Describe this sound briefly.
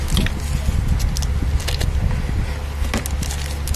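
A phone's cardboard box and packaging being handled by hand: a few sharp knocks and taps.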